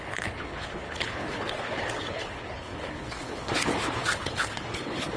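A knife scraping the scales off a small grouper in short, irregular rasping strokes, over a steady trickle of water.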